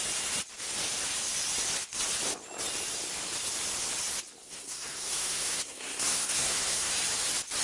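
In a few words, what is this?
angle grinder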